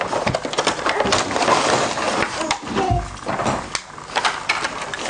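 Irregular rustling and clicking as a toddler handles and opens a present.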